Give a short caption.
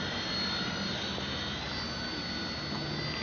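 Eachine E129 mini RC helicopter's motors whining steadily in flight, the pitch wavering slightly as it holds against the wind, with wind noise underneath.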